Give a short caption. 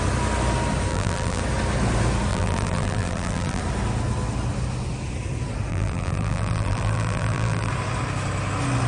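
Diesel engine of a Komatsu D20P bulldozer running steadily, its note shifting up and down now and then as it works.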